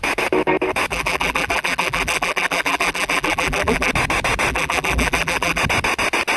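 Spirit box (ghost box) radio sweeping through stations: a loud hiss of static chopped into rapid, even pulses, with a brief snatch of tone about a second in.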